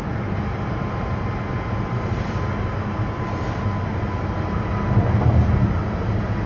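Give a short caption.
Cabin running noise of an E5 series Shinkansen.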